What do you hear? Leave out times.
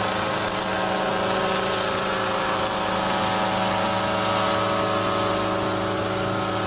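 Small unmanned crop-spraying helicopter's engine and rotor running steadily as it flies low over a paddy field.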